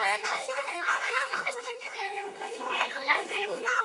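A woman talking, with children's voices around her.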